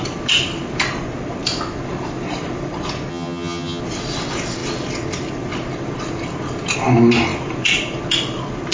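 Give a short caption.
Close-up eating sounds of fried chicken being chewed: scattered sharp crunchy clicks and mouth smacks.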